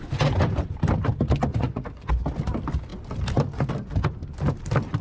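A freshly netted fish thrashing in the landing net as it is brought aboard, giving rapid irregular knocks and thumps against the boat.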